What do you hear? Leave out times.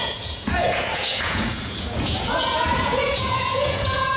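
Basketball bouncing on a hardwood gym floor during live play, mixed with players' and spectators' shouts, all echoing in the gym.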